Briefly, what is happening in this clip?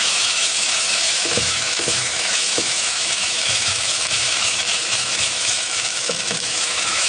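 Sliced onions sizzling as they fry in a pot, with a spatula stirring and scraping through them.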